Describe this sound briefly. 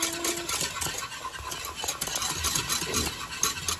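Stir-fry vegetables sizzling and crackling in a hot nonstick pan as oyster sauce hits them and a wooden spatula turns them, over a steady low hum.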